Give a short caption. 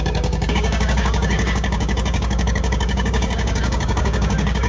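A small wooden passenger boat's engine running steadily, heard loud from on board as the boat moves across the harbour.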